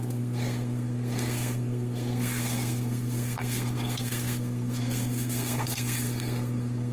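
Soft rustling and a few light clicks of hands handling craft pieces on a felt board, over a steady low electrical hum.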